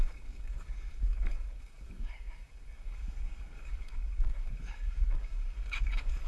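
Wind buffeting the microphone as a heavy, uneven low rumble, with a few knocks and splashes as a gaff brings hooked fish in alongside the boat.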